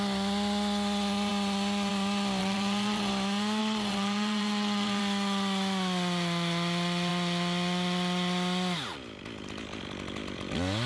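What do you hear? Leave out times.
Two-stroke chainsaw cutting through a sweet gum limb at full throttle, its pitch sagging and recovering as the chain bites.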